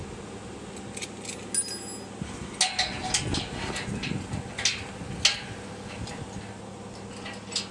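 Steady low hum of an idling truck engine, with a run of sharp metallic clinks about two and a half to five and a half seconds in.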